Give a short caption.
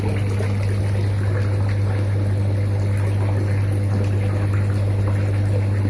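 Water trickling steadily over a constant low hum.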